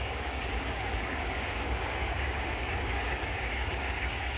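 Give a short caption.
Airbus A380's four Rolls-Royce Trent 900 jet engines running at taxi power, a steady, loud jet whine over a rumble as the airliner rolls along the ground.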